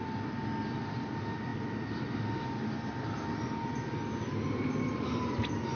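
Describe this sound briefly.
Mack MRU Heil rear-loader garbage truck running while it picks up dumpsters.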